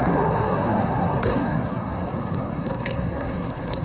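Eggs being cracked into a clear mixer bowl: one sharp crack of shell about one and a half seconds in, then a few faint clicks.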